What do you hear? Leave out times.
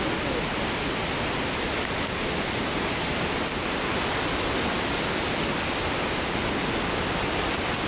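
Steady rush of the Athabasca River's whitewater churning past rock cliffs, an even, unbroken roar of water, with a few faint ticks now and then.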